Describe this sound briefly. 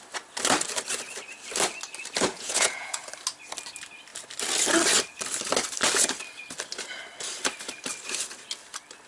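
White plastic strapping bands being cut and pulled off a cardboard shipping box: a run of sharp snaps, scrapes and rustling of strap and cardboard.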